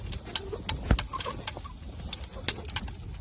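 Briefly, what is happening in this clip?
Homemade hand-pushed oat seeder being pushed along a furrow.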